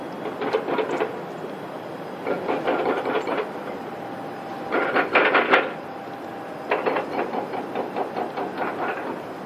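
Cat licking a Churu lickable paste treat from a tube held to its mouth. The licking comes in bursts of quick wet clicks, each about a second long, every couple of seconds.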